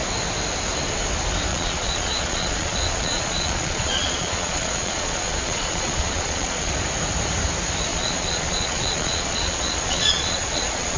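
Two runs of short, evenly spaced high-pitched notes, about three or four a second, from an unidentified dusk-flying bird that the recordist wonders may be a young owl. A single sharper, louder call comes near the end, over a steady high-pitched insect whine.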